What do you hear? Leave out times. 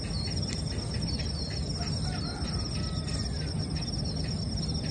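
Crickets or similar insects buzzing steadily at two high pitches over a low outdoor rumble, with faint bird chirps now and then.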